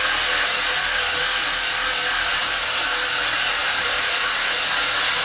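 Ryobi cordless drill running steadily, driving a 2-1/8 inch bi-metal hole saw through a wooden door. It is finishing the lockset bore from the second side of the door.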